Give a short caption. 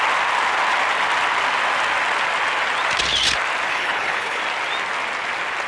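A crowd applauding steadily.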